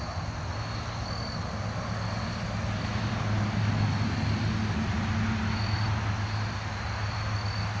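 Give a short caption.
Diesel locomotive engine droning low and steady as a slow train approaches, with crickets chirping.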